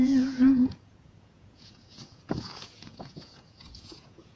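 A woman's voice holds a hum for about a second. Then comes faint paper and card rustling with small taps as a kpop album's photobook and its inserts are handled.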